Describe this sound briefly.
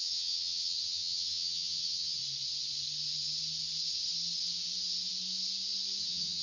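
A steady, loud, high hiss-like drone, typical of a chorus of cicadas.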